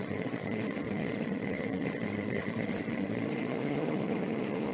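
Car engine running steadily.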